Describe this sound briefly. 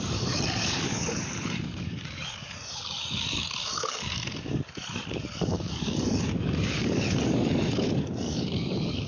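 Tamiya TL-01 electric radio-controlled car driving on loose dirt, its tyres scraping and spraying grit; the noise rises and falls as it speeds up, turns and slows.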